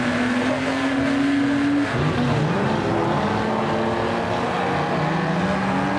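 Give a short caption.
Several banger racing cars' engines revving hard and rising and falling in pitch as they race, with tyres squealing and skidding on the track.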